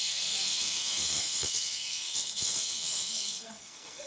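Handheld angle grinder's disc biting into steel square tubing, a loud, steady, high grinding hiss that stops about three and a half seconds in.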